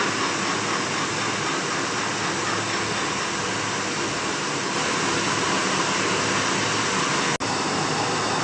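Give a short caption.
Lathe spinning a flywheel while a belt-driven grinding spindle on the tool post grinds its face smooth: a steady mechanical whir and hiss.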